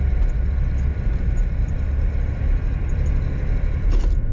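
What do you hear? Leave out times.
Truck engine running and road noise heard inside the cab while driving, a steady low rumble.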